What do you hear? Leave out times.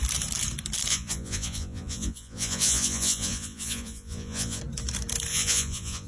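Snakeskin nail-art transfer foil crinkling and crackling as it is pressed onto long gel nails and peeled off, in quick, irregular crackles with brief pauses.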